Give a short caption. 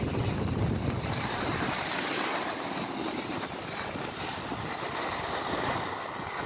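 Skis sliding and scraping over packed, groomed snow: a continuous hiss that swells and eases as the skier glides downhill. Wind rumbles on the microphone at times.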